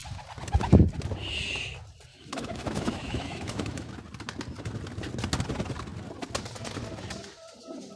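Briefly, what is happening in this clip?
Domestic pigeons cooing, with a wire-mesh pigeon cage rattling and knocking as it is handled, and wings flapping.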